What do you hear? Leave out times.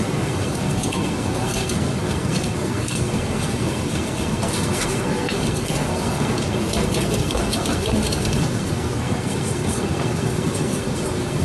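Light clinks and taps of glass jars being handled and set down on a wooden bench, over a steady low background noise. The clicks come scattered.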